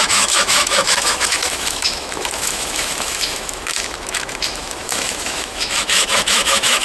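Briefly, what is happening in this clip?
Hand saw cutting dry dead branches still on a conifer trunk: quick back-and-forth rasping strokes in several bouts with short pauses.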